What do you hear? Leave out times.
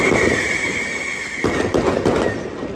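Aerial fireworks display.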